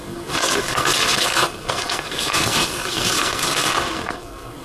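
Sheets of handwritten letter paper rustling and crinkling as they are handled, in a run of faint, short crackles that stops about four seconds in.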